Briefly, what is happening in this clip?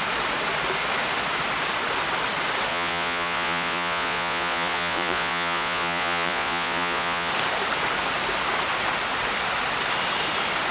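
Steady, even rushing forest ambience, a stream-like hiss with no distinct events in it.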